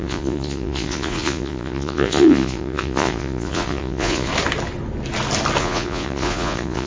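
Plastic seafood-boil bags rustling and crinkling, with short clicks and taps as hands dig through the seafood. A brief falling vocal sound about two seconds in.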